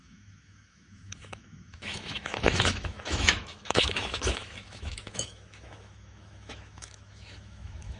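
Footsteps crunching and clattering over broken wooden boards and plaster rubble, densest for a few seconds starting about one and a half seconds in, with a few sharp cracks near the end.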